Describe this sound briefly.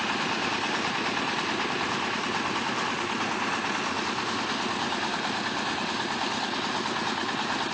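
Mobile rice mill running: its diesel engine runs steadily, driving the huller and blower, in a loud, even mechanical din that does not change.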